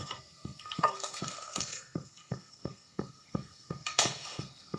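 Steel ladle stirring milk in a clay pot, the liquid swishing for the first two seconds, with a sharp clack about four seconds in. Beneath it, a steady ticking about three times a second.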